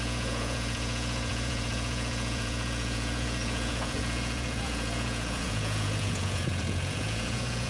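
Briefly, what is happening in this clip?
Small crawler dozer's engine running steadily as the machine travels.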